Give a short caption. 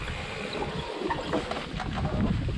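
Wind buffeting an action camera's microphone while riding a mountain bike, with rolling tyre and bike noise rising and falling unevenly.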